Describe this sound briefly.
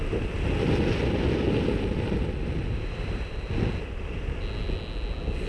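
Wind rushing steadily over the camera microphone in flight under a paraglider wing.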